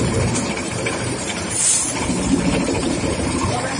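Stone flour mill (atta chakki) running while grinding grain, a steady mechanical hum. There is a short hiss about two seconds in.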